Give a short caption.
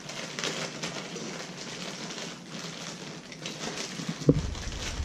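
Clear plastic parts bag crinkling and rustling as it is handled and opened, in a string of short crackly rustles.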